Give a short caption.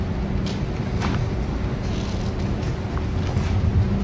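Steady low hum and rumble of room background noise, with a few faint clicks or rustles.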